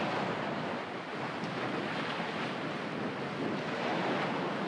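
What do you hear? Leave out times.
Wind buffeting the microphone over the wash of sea waves.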